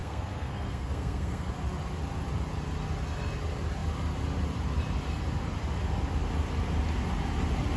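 Passenger jeepney's diesel engine idling while stopped: a steady low rumble that grows gradually louder.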